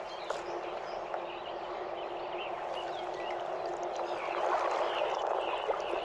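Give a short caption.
River water running, with three louder spells of splashing and sloshing.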